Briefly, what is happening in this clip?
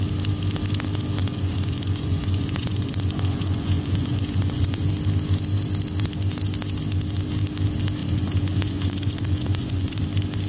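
Submerged arc welding on stainless steel, the arc buried under granular flux: a steady crackling hiss with a constant hum beneath it from the welding machine.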